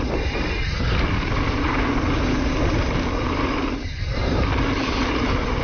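Steady rushing wind noise on the camera microphone with trail rumble from a mountain bike riding downhill. It dips briefly about a second in and again about four seconds in.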